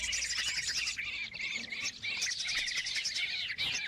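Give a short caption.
Dense, loud chatter of many small birds, fast overlapping chirps and squawks without a break: a bird-lure (pikat) call of busy small-bird noise, meant to draw small birds in.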